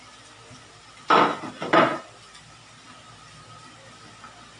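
Plates set down and moved on a kitchen countertop: three sharp clacks, two about half a second apart a little over a second in and one near the end.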